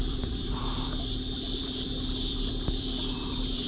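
Cicadas droning steadily, with a low, steady hum and rumble underneath that starts at the outset.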